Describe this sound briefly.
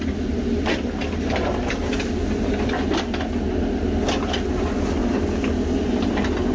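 JCB backhoe loader's diesel engine running steadily under load as the backhoe bucket digs into stony ground, with scattered knocks and scrapes of rock and dirt against the steel bucket.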